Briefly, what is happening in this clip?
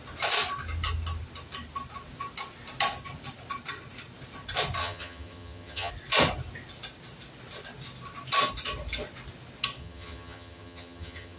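Screwdriver turning screws on a metal electrical junction box: faint, irregular small clicks and ticks of metal on metal as the screws are run in, with a few soft low thumps from handling the box.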